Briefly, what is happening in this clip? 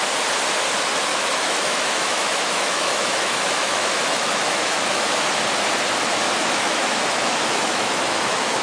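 Floodwater rushing: a swollen creek overtopping a paved path and pouring over its edge as whitewater, a steady, unbroken rush of water.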